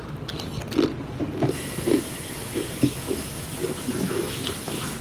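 A person chewing a pretzel with queso dip, with soft crunches and mouth sounds. From about one and a half seconds in, a steady hiss runs until shortly before the end.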